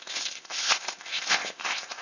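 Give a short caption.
Silver foil trading-card pack wrapper being crinkled and torn open by hand.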